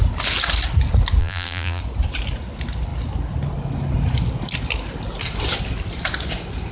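Crackling and rustling of dry reeds, grass and clothing as people move and handle one another, with scattered sharp little clicks. Underneath is a low rumble of wind on the microphone.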